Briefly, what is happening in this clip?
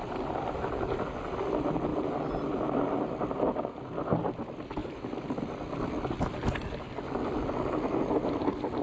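Fat bike rolling fast down a dirt singletrack: a continuous rumble of the tyres on the ground, with the bike knocking and rattling over bumps all the way through.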